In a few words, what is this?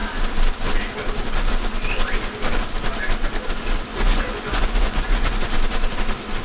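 computer mouse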